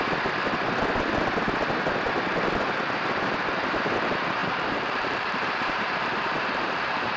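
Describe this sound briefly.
Loud, steady rush of wind buffeting the microphone, mixed with the biplane's engine running in flight.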